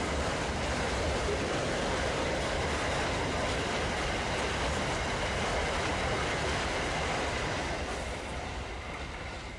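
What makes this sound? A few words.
freight train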